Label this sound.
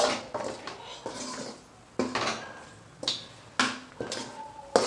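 spoon in pan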